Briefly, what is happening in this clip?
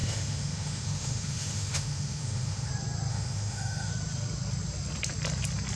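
Forest-floor ambience: a steady low rumble under a steady high insect-like drone, with scattered light ticks and crackles of dry leaves as macaques shift and walk on them.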